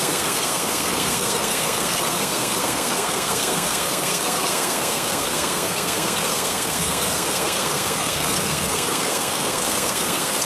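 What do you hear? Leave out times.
Steady, even hiss like heavy rain falling, with no breaks or distinct drops.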